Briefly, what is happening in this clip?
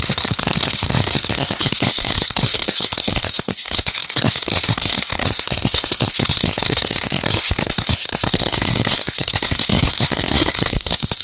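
Winda 'Koi Pond' fountain firework in its titanium crackle finale: a loud, dense, rapid crackling of many sharp pops.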